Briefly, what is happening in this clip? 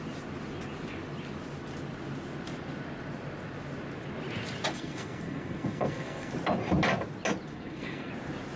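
Steady low rumble of a fishing boat on a fast river.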